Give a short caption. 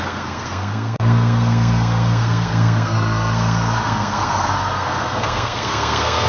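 Car driving on city streets: steady road and tyre noise with a low engine hum.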